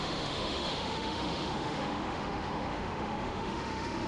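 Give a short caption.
Electric go-kart running at race speed: a steady motor whine whose pitch wavers with speed.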